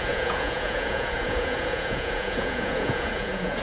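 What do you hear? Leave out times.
Narrow-gauge steam locomotive standing still and venting steam in a steady, loud hiss.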